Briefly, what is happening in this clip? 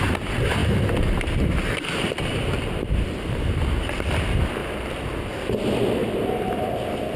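Ice hockey play heard on the ice: skate blades scraping the ice, with several sharp clacks of sticks and puck scattered through.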